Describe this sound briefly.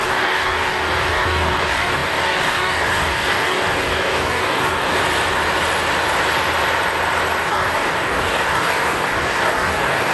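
Diesel engine of a 550 hp Versatile DeltaTrack tractor running steadily under load while pulling a 12-bottom plow, a constant low hum with no change in pace.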